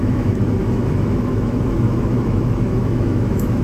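Steady low background hum with no change in level, with two faint clicks about three seconds apart.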